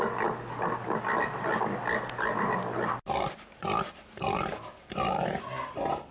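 Pigs grunting and oinking in quick, busy succession, cutting abruptly about three seconds in to a second recording of slower, separate oinks.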